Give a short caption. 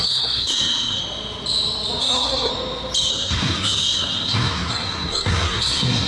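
Basketball dribbled on a hardwood gym floor.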